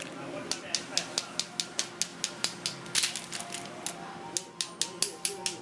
The store on the Kangle street 台南康樂街上商店 - Cleaning the clams
Cleaning the clams. 清洗與敲擊蛤仔
Tainan City, Taiwan, 10 March 2014